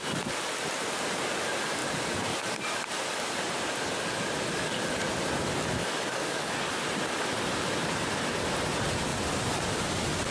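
Hurricane wind and torrential rain, a steady rushing noise that grows slowly a little louder, broken by a few brief sharp knocks.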